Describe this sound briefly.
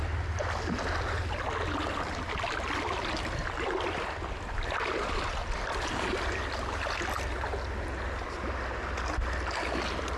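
Flowing river water with a steady low wind rumble on the microphone, broken by irregular splashing as a hooked rainbow trout is fought and reeled in close.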